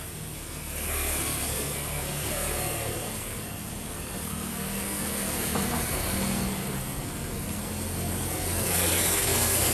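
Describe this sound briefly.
Motor vehicles passing by: a low engine hum throughout, with several swells of engine and road noise that rise and fall.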